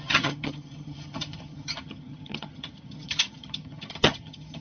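Clicks and knocks of a hanging projection screen being handled by its frame, the loudest a little over four seconds in, over a low steady hum.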